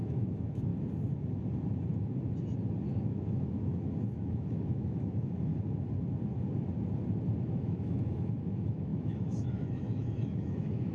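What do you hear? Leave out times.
Steady cabin noise of a jet airliner in flight: an even, low rumble of engines and airflow with no change.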